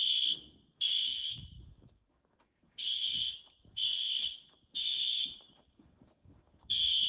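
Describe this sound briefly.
System Sensor SpectrAlert Advance fire alarm horns sounding the temporal-three evacuation pattern.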